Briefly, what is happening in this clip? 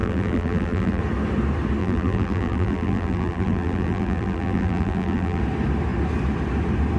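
Pakistan Railways RGE20 diesel-electric locomotive idling with a steady low engine rumble and hum, ready for departure.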